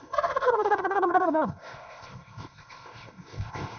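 An animal's call: one wavering, bleat-like cry that falls slowly in pitch and lasts about a second and a half.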